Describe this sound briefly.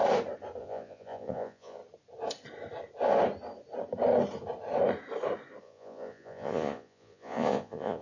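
Pencil drawing on watercolour paper.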